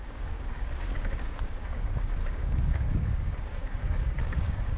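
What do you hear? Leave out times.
Wind rumbling on the microphone of a moving bicycle, with tyres crunching and rattling over a gravel path.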